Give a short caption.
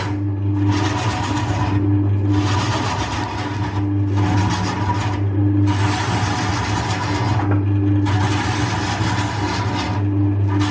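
Wood lathe motor running with a steady hum while a turning gouge cuts into a large spinning log.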